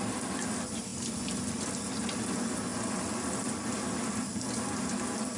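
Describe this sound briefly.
A few light knocks and clicks.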